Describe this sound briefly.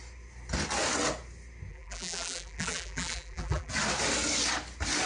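A quarter-inch square-notch steel trowel scraping thinset mortar across a plywood subfloor, in a series of short, uneven strokes.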